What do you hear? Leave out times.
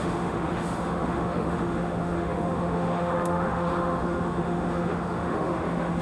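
A steady engine hum with voices murmuring in the background and a couple of brief clicks.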